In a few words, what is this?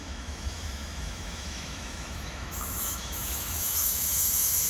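freight train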